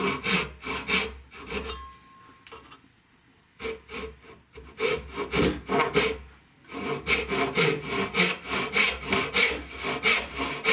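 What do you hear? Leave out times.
Dovetail backsaw cutting tails by hand in a walnut board, in runs of quick back-and-forth strokes broken by a few short pauses.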